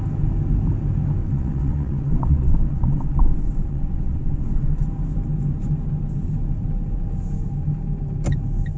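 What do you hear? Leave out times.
A car driving at town speed, heard from inside the cabin: a steady low rumble of engine and tyres, with a few small scattered clicks.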